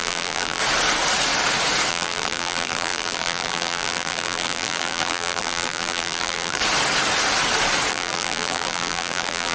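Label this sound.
rain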